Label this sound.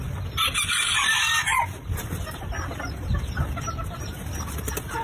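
rooster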